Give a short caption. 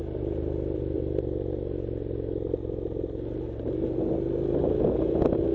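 Honda NC700 parallel-twin motorcycle engine pulling at low revs over a rough dirt track.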